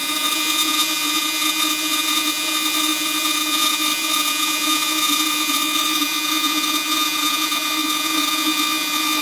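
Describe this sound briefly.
Die grinder mounted on the lathe's tool post, running with a steady high whine as its mounted stone grinds the inside of the jaws of an old scroll chuck, truing the jaws, with sparks flying.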